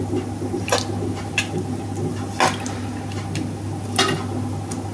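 A metal spoon scooping thick meat sauce out of a frying pan and spreading it over lasagne sheets in a ceramic dish: soft wet squelches and three sharp clinks of the spoon on the pan and dish, the loudest about two and a half seconds in. A steady low hum runs underneath.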